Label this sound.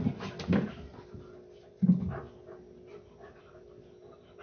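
puppy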